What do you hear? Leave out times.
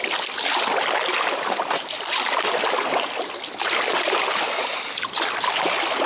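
Water splashing and sloshing as an inflatable boat is rowed, with irregular splashes and drips.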